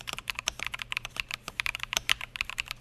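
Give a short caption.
Continuous fast typing on an Akko 5075S gasket-mounted plastic keyboard with Dangkeebs Strawberry Milk linear switches and 21KB Cadet keycaps. The case is dampened with three layers of medical wrap, which in the owner's view takes away the hollow sound without muting it.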